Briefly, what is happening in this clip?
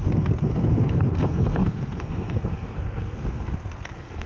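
Wind buffeting the microphone of a mountain bike being ridden down a dirt singletrack, with the crunch of knobby tyres and light rattling clicks from the bike over stones.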